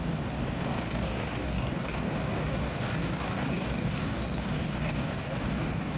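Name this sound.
go-kart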